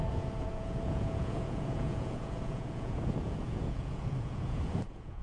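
Triumph Thruxton R's parallel-twin engine running under a ride, with strong wind buffeting the microphone over it. About five seconds in, the rushing wind abruptly drops away and the engine's low rumble is heard more plainly.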